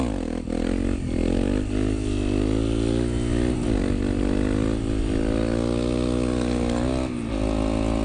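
Honda CRF250 supermoto's single-cylinder four-stroke engine with a Yoshimura exhaust, held on the throttle in second gear through a wheelie: its revs dip and rise several times, climb slowly, then drop briefly near the end. The engine has lost power, which the owner puts down to a worn fuel pump.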